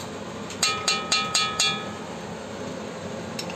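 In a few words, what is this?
spoon on pan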